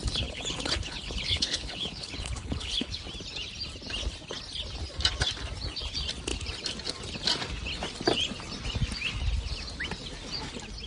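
A flock of ducklings peeping without pause, many short high chirps overlapping.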